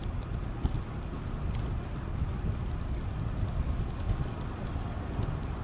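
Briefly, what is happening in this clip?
Wind buffeting a camera microphone on a moving bicycle: a steady low rumble.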